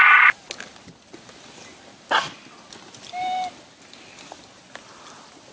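A loud sustained sound cuts off about half a second in. The rest is quiet, with a short rasp around two seconds in and one brief rising-and-falling call from a macaque at about three and a half seconds.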